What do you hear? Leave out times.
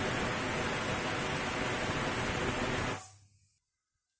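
Aluminium pressure cooker whistling as steam blasts out past its weight valve.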